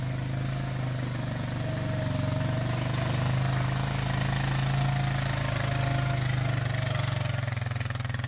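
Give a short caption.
A quad bike's (ATV's) engine running steadily while it tows a log-hauling trailer loaded with logs, with a higher wavering whine over the engine note.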